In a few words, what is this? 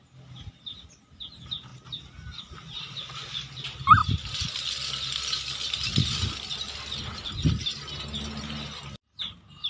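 bird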